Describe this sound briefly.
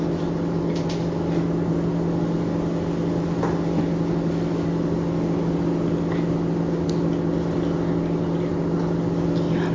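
Microwave oven running with a steady hum while it cooks rice, with a few faint taps of a ceramic knife on a cutting board as raw chicken breast is sliced.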